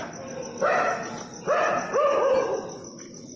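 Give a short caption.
Dog barking in repeated bouts of short calls, with short pauses between the bouts.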